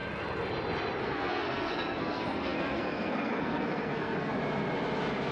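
Boeing KC-767 tanker's twin turbofan jet engines as it flies past banking: a steady loud rush with high whining tones that slowly fall in pitch.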